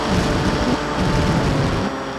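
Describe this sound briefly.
A model aircraft's motor and propeller heard from the onboard camera, with wind noise on the microphone.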